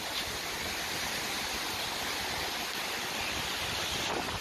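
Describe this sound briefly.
Wind buffeting the microphone: a steady, rough noise with uneven low rumbling.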